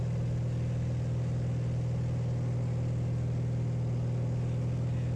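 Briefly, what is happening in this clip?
Beechcraft light aircraft's piston engine and propeller running steadily at an even pitch, heard from inside the cockpit on approach to land.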